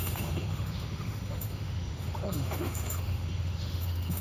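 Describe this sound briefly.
A hooked fish being pulled out of the pond at the bank.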